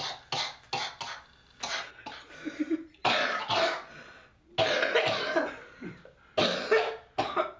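A man and a boy laughing hard in quick, breathy bursts, some of them coughing gasps for air.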